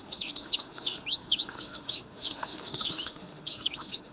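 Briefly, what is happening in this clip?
Chicken chicks in a hatching batch cheeping.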